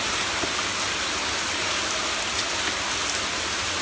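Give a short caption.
A steady, even rain-like hiss, with a few faint soft ticks of fingers picking at rice and fried chicken on a plate.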